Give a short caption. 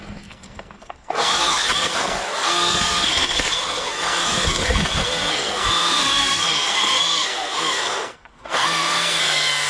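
Husqvarna 542i XP battery chainsaw cutting through a tree trunk in three long runs with short pauses between them: its electric motor whines, the pitch wavering as the chain bites into the wood.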